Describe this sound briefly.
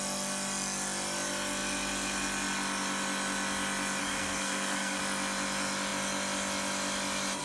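CNC wood lathe running and turning a wooden blank: a steady motor hum with several whining tones over a hiss.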